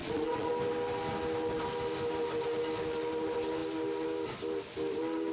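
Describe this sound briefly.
Canadian National 89's Pennsylvania Railroad three-chime steam whistle blowing a long chord.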